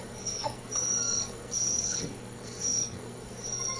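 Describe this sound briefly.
A dog whining.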